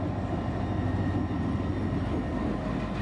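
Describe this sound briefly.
Norfolk Southern EMD SD40-2 diesel locomotive sounding its air horn for grade crossings.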